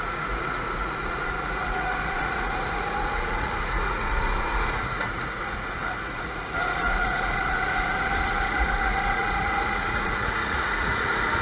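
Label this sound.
go-kart engine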